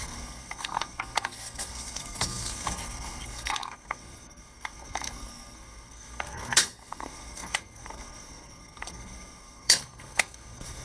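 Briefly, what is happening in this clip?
Clicks and small handling noises from a gloved hand turning the control knob of a gas water heater's Honeywell gas control valve.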